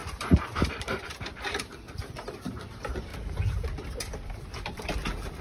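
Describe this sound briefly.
Five-week-old German shepherd–husky mix puppies playing on a wooden deck: claws clicking and scrabbling on the boards, with soft puppy grunts and whines.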